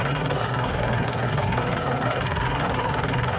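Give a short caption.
Kubota single-cylinder diesel walking tractor running steadily while hauling a loaded trailer through mud.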